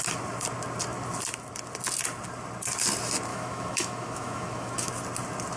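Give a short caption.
Masking tape being pulled off the roll, torn and pressed by hand around a water-cooling pump block: irregular rips, crinkles and small taps with pauses between them.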